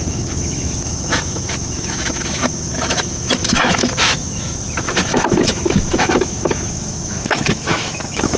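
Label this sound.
wood handling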